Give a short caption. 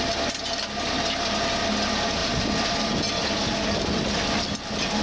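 Grimme potato harvester lifting a row: steady clattering and rattling of its digging gear and conveyor webs carrying soil, haulm, stones and potatoes, over continuous machine running noise with a steady whine.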